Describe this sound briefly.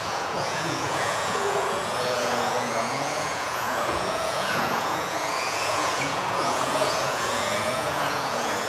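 Several electric off-road RC buggies racing, their motor whines rising and falling and overlapping as the cars accelerate and brake around the track.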